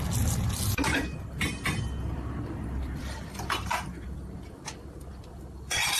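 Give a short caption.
Kitchen clatter of a metal cooking pot and utensils: scattered knocks, clinks and scraping in short bursts.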